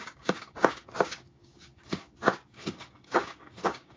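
Chef's knife dicing cucumber on a cutting board: sharp knocks of the blade hitting the board, about two to three a second, with a pause of about a second near the middle.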